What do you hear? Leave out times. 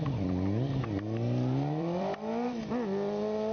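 Sport motorcycle engines revving up and down repeatedly as the bikes ride through a bend.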